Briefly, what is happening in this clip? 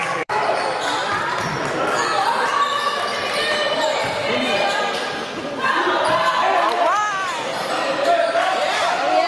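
Live basketball game sound in a gym: the ball bouncing on the hardwood, sneakers squeaking, and players and spectators calling out and talking.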